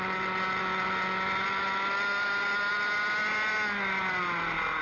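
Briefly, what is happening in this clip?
A TAG 125cc two-stroke kart engine, recorded on board, running at high revs. Its pitch drops and climbs back several times as the kart slows and accelerates through the lap.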